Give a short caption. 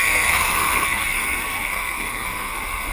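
Wind buffeting the microphone of a camera on a moving bicycle, a steady fluttering rush, with the noise of street traffic swelling now and then as cars pass.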